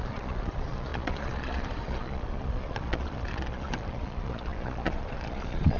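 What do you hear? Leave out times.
Small wooden rowing boat being rowed by hand with a pair of oars: irregular short knocks of the oars working in the boat, over a steady low rumble of wind on the microphone.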